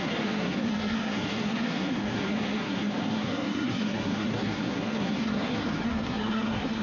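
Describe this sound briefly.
Steady jet aircraft engine noise on an airport apron, with a continuous whine and hiss.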